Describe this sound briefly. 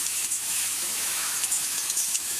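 Steady compressed-air hiss from pneumatic auto-feed blind rivet guns, with short sharp clicks at irregular intervals as rivets are set.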